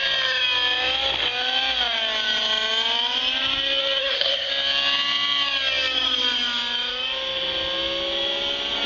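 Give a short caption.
Nitro-powered RC helicopter running at high revs through aerobatic manoeuvres, with engine and rotors together. The pitch dips and recovers several times as the load changes, over a steady high whine.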